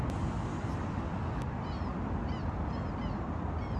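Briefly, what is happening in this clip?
Steady low outdoor rumble from the waterfront.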